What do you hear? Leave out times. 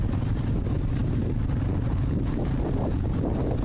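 Off-road vehicle's engine running at a steady pace while riding a trail, with wind noise on the microphone.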